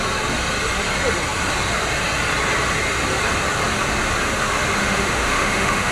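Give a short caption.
Train running, a steady rumble and hiss with no distinct beats, slowly getting a little louder.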